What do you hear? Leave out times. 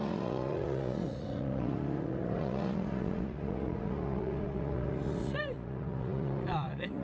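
A 5.7 Hemi V8 engine heard from inside the car's cabin while driving, its note rising and falling several times as it accelerates and shifts, with a few sharp pops.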